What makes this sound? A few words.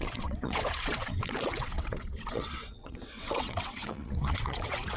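fish splashing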